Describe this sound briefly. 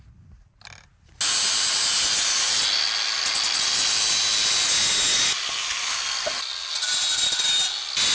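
Cordless angle grinder with a flap disc grinding the cut wire edges of a shopping-cart basket smooth.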